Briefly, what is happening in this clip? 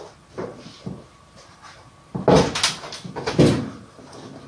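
Hands rustling and tucking the oven's insulation wool around the bottom heating element, with a few short knocks and bumps of handling.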